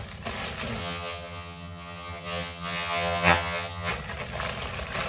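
Clear plastic bag crinkling and rustling as hands work it open to get the mask out, an irregular run of small crackles with one louder crackle about three seconds in.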